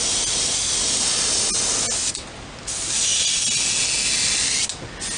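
Airbrush spraying paint in a steady hiss, with two short breaks as the trigger is let off, about two seconds in and again about four and a half seconds in.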